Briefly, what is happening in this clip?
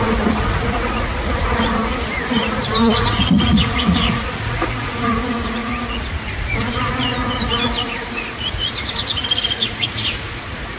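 Honeybees buzzing as they fly around and forage on flower heads.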